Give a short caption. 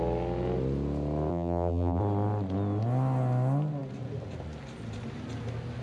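Car engines accelerating past in turn: one engine's note climbs steadily as it pulls away.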